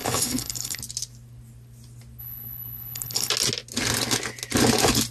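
Rustling and clattering as wooden bead necklaces are handled, with the beads clicking against each other. It comes in two spells with a quiet gap of about two seconds between them, and there is one sharp click early in the second spell.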